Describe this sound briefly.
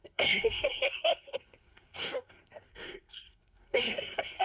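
Laughter in two bouts of quick, rhythmic ha-ha-ha pulses.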